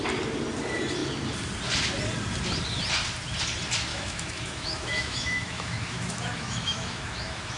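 Scattered short bird chirps and calls over faint, steady outdoor background noise.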